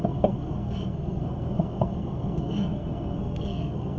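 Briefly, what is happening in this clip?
Steady low room hum and hiss with a few faint, brief ticks scattered through it.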